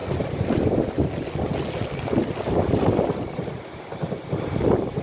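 Gusty wind buffeting the microphone, mixed with the running noise of a passenger multiple-unit train passing below on the main line.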